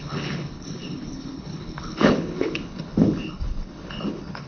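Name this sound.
footsteps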